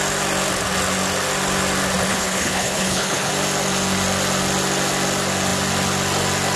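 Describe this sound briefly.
Electric jigsaw running steadily as its blade cuts across a softwood batten.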